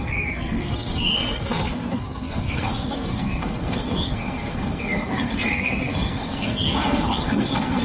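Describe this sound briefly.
Small birds chirping and twittering in short calls, in two spells.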